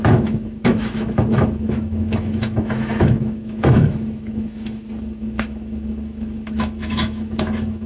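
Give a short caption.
Handling a microwave oven: knocks, clicks and scrapes of its metal casing as it is turned around on a wooden cabinet top.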